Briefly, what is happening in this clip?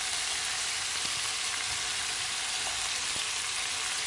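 Strips of bell pepper, carrot and onion sizzling steadily in hot oil in a nonstick frying pan as shredded cabbage is added on top.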